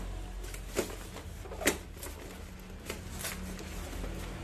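Hands opening a cardboard hair-clipper box, lifting off the lid: light scrapes and taps of the cardboard, with sharper knocks about one and two seconds in, over a steady low hum.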